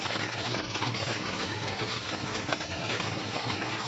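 Steady light rain: an even, unbroken hiss of fine drops.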